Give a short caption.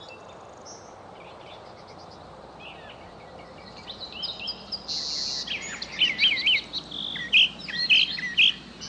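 A chorus of several songbirds singing at daybreak, their chirps and warbled phrases overlapping.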